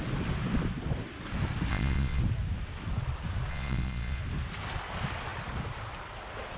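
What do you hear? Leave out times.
Wind buffeting the microphone in uneven gusts over the steady wash of sea waves on a rocky reef edge.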